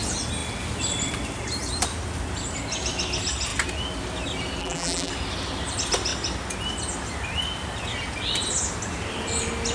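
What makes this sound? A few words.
birds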